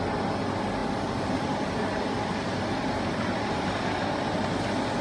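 Steady background hum and hiss with a faint constant tone, the same throughout; the small screwdriver turning the screw makes no distinct clicks.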